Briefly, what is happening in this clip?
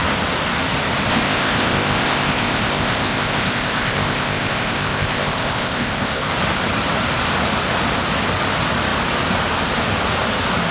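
Waterfall and the white-water cascades below it: a steady rushing of falling water at an even level throughout.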